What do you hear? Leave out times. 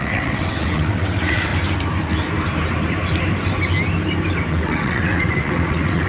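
Outdoor ambience of insects trilling steadily at a high pitch.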